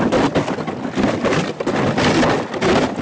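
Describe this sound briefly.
G3 aluminum boat hull breaking through thin lake ice: continuous crackling and crunching of ice sheets shattering against the metal hull, with splashing water.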